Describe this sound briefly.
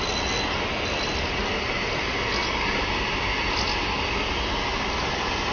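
Tsurinoya FS800 spinning reel being cranked steadily, winding in line.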